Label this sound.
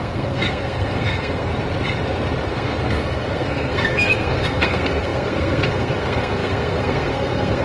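train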